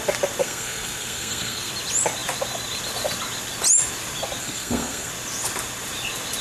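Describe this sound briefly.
Free-range chickens, hens and roosters, clucking softly and intermittently, with scattered short calls. A few sharp knocks stand out.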